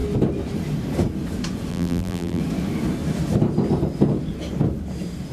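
Stockholm Metro C6 subway train rolling along a station platform, heard from inside the car as a steady rumble with a few sharp clicks from the wheels. A faint, high, steady wheel squeal sets in about two-thirds of the way through.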